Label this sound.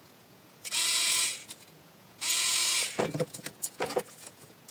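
electric screwdriver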